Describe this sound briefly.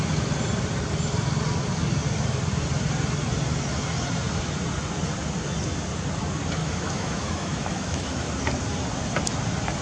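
Steady low rumbling background noise, even throughout.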